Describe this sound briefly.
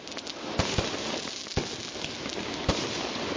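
Aerial fireworks bursting in quick succession: many sharp bangs over a continuous dense crackle.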